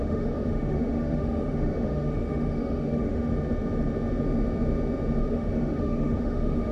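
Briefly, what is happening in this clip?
Steady cockpit noise of a U-2 in flight: the jet engine and rushing air make an even rumble and hiss, with a steady whine of several high tones on top.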